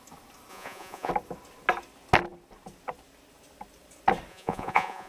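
Handling noise: a handful of sharp knocks and clatters in two clusters, one with a short ringing tail about two and a half seconds in, over a faint steady background.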